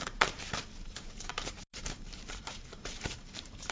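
A deck of tarot cards being shuffled by hand: a quick, irregular run of soft flicks and clicks as the cards slide over each other. The sound cuts out completely for a moment about halfway through.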